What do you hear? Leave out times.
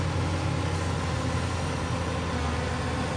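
Hitachi ZX450LC excavator's six-cylinder diesel engine running steadily, with a thin high whine that rises, holds and falls away several times.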